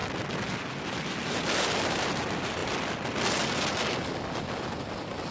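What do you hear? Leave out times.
Wind buffeting the microphone, loud and continuous.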